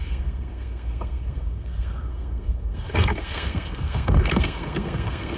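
Low rumble inside a pickup truck's cab. A little past the middle come a click and a loud thump as the driver's door is unlatched and pushed open.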